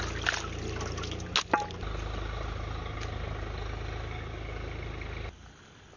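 Raw chicken pieces being washed by hand in water in a large steel basin: water sloshing and trickling, with a few sharp clicks about a half and one and a half seconds in, over a steady low rumble. The sound drops away sharply about five and a half seconds in.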